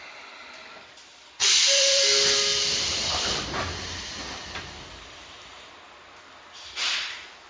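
Compressed air hissing out of a Sotetsu 8000 series train's pneumatic system: a sudden loud blast that fades over a few seconds, with two short tones, one lower than the other, near its start. A second, shorter hiss of air follows near the end.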